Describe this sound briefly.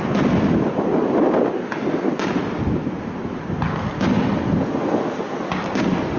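Aerial firework shells bursting in quick succession, a run of sharp bangs and crackles over a continuous din.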